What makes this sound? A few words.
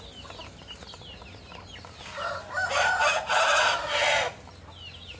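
rooster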